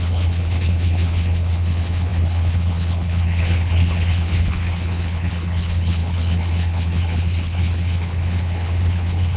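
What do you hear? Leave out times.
Sandpaper on a thin sanding block rubbed back and forth by hand over a car trunk lid's high-build primer, block sanding it smooth.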